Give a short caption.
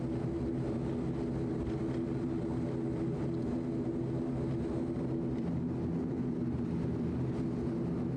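ATR 72's Pratt & Whitney Canada PW127 turboprop engines and propellers running at taxi power, heard inside the passenger cabin: a steady drone with several held low tones.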